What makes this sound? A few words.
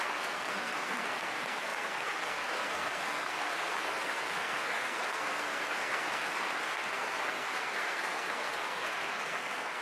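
applause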